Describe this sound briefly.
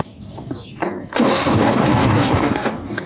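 Lawn tractor's 12 hp Tecumseh engine being cranked by its starter with the ignition key: a couple of clicks.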